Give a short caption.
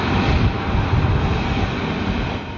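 City street traffic.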